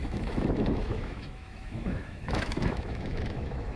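Wind buffeting the microphone with a steady low rumble as a mountain bike rolls along a dirt trail. About two and a half seconds in comes a short burst of rattling and crunching from the bike and tyres on the rough ground.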